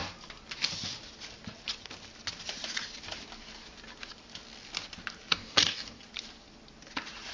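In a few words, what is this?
fibre rush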